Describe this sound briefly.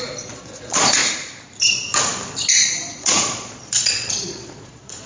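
Badminton shoes squeaking and thudding on a hard hall floor during a footwork drill: an irregular run of sharp high squeaks and footfalls as the player lunges and pushes off.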